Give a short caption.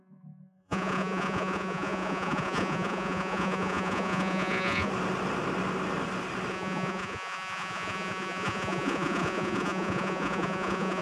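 Massenza M.I.45 hydraulic drilling rig running steadily.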